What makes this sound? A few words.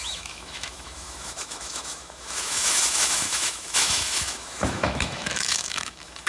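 plastic bag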